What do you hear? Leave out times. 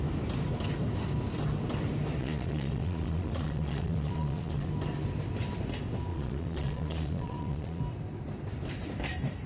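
Alishan Forest Railway diesel locomotive hauling a Zhongxing passenger train slowly past.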